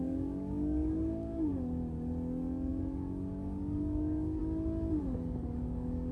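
Nissan VR30 3.0-litre twin-turbo V6 in a G37, heard from inside the cabin, pulling hard under acceleration. Its pitch climbs steadily, drops at an upshift about 1.5 seconds in and again about 5 seconds in, then climbs again.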